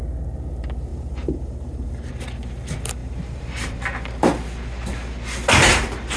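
A steady low hum of a quiet room, with a sharp click about four seconds in and a louder, deeper thump over a second later.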